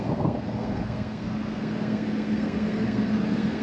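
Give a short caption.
A car driving along a rough, patched asphalt road: steady road and engine noise with a low hum.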